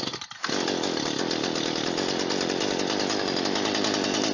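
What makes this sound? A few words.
hedge trimmer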